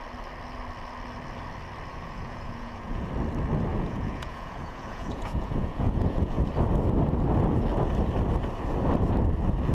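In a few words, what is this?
wind noise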